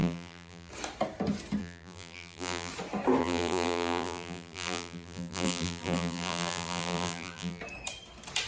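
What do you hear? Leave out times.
Wet fiber-reinforced concrete mix being scooped, packed and scraped into plastic beehive molds: scattered knocks and scrapes, with indistinct voices.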